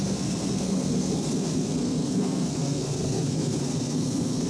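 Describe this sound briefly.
Steady, loud machine hum from a running CNC router setup.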